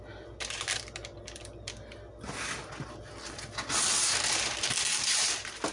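A few light clicks as chocolate-covered pretzels are peeled off a silicone mat. From about two seconds in, a sheet of parchment paper rustles and crinkles, loudest over the last two seconds.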